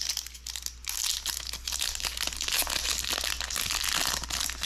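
Foil wrapper of a Magic: The Gathering draft booster pack being torn open and crinkled by hand: a dense, crackly rustle that picks up about a second in.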